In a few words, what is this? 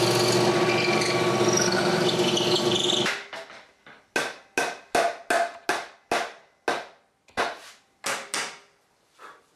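drill press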